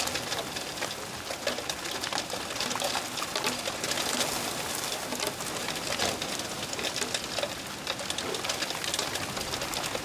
210908 Hail, heavy rain wind, on roof, mono, TORONTO 3am
Hail on roof, windy storm, mono. Audio Technica AT875r.
hail, rain, storm, weather, wind